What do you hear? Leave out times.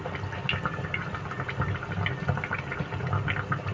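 Hot oil sizzling and crackling in a frying pan as a batter-fried bread pakoda is lifted out on a slotted spatula.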